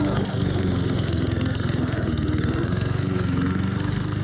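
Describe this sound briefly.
PowerSmart 144cc four-stroke single-cylinder mower engine running steadily under load as the walk-behind mower is pushed across the lawn.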